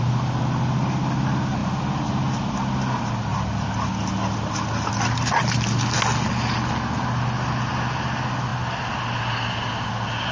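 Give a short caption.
A motor vehicle's engine running steadily with a low hum.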